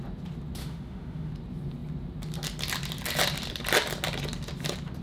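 Trading-card packaging crinkling and tearing as it is opened by hand, in a dense crackly run over the second half, over a low steady hum.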